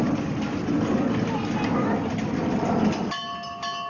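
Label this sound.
bells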